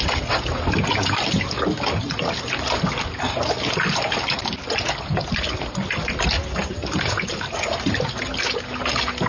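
Seawater lapping and dribbling against a boat's side and a rock, with frequent small irregular splashes and clicks.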